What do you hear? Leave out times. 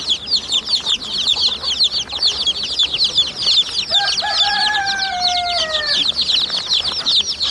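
Domestic chicks peeping.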